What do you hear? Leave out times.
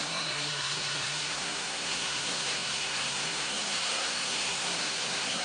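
Machinery running with a steady low hum under an even mechanical noise, unchanging throughout.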